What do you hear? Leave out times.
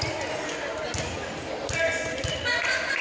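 A volleyball bounced again and again on a hardwood gym floor, under the calls and chatter of players and spectators in a large gym.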